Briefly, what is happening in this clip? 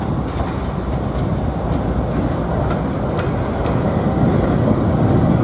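CN road diesel locomotives, led by GE C40-8M No. 2445, rumbling steadily as they move slowly through the yard to couple to a train.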